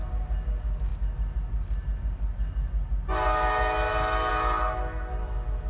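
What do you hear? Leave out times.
Diesel locomotive's multi-chime air horn blowing long, long, short, long, the grade-crossing signal, over the engine's low rumble. The last blast is the longest; after it the engine keeps running with a faint steady whine.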